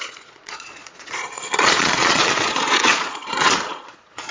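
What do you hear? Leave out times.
Plastic courier mailer bag crinkling and rustling in several loud bursts as it is cut and pulled open with scissors.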